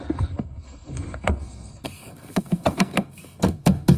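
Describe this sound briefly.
Rear seat side bolster of a Toyota Camry being pressed back into place against the plastic trim.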